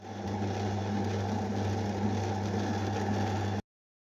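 Electric mixer grinder running: a steady motor hum with a strong low drone. It starts abruptly and cuts off just before the end.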